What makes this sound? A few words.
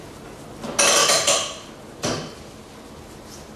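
knock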